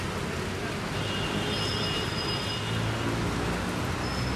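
Steady city traffic on a rain-wet street: engines running with a low hum under a constant hiss. A thin high whine comes in twice, about a second in and again near the end.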